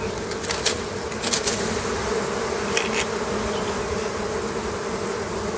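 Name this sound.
bees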